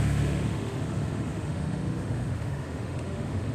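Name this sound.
traffic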